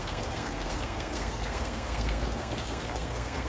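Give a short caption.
Steady rain falling on a corrugated sheet roof and running off its edge onto a wet yard, with sharp single drips standing out now and then.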